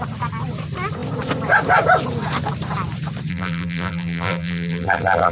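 Chickens clucking in two short bursts, about one and a half seconds in and again near the end, over a faint steady low hum.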